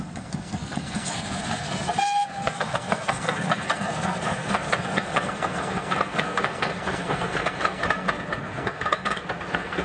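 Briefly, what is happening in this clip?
A steam locomotive hauling a train of coaches passes close by.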